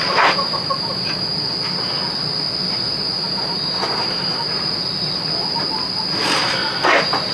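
Steady high-pitched insect drone, with a few sharp clicks and knocks as the steel conibear trap is handled in the vise, the loudest just after the start and about seven seconds in.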